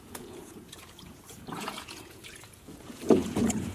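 Hands splashing and sloshing in shallow, muddy water among grass while feeling for fish, in irregular bursts that grow loudest about three seconds in.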